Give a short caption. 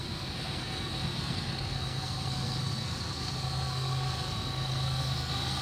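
Steady vehicle noise heard inside a moving car's cabin: engine and road noise with a low drone and a thin high whine, alongside a BNSF freight train's diesel locomotives.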